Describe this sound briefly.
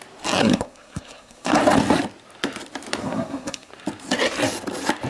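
Plastic film and packing tape on a cardboard parcel being slit with a knife and pulled open by hand: irregular crinkling and ripping in bursts.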